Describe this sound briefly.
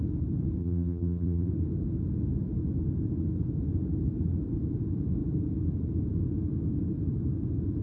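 Steady low cabin rumble inside a Boeing 737-700 descending on approach: engine and airflow noise heard through the fuselage at a window seat.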